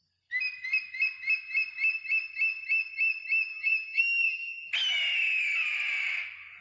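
Bald eagle calling: a rapid series of high piping notes at about four a second for some four seconds, then a harsh, falling scream that fades out.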